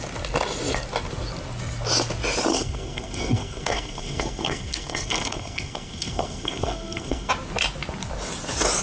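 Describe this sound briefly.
Close-miked eating: crunchy bites and chewing of fried chicken, and slurping of spicy instant noodles, with irregular crunches and mouth smacks.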